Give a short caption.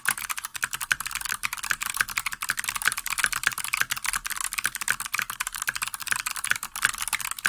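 Fast continuous typing on a tenkeyless mechanical keyboard fitted with stock, unlubed Kailh Box White clicky switches (the early pre-tooled version) and PBT keycaps: a dense stream of sharp, crisp clicks.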